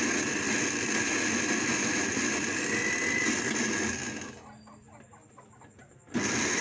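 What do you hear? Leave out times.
Electric mixer-grinder motor running, grinding onion, green chillies, tomato, garlic and ginger into a wet chutney paste in a small glass jar.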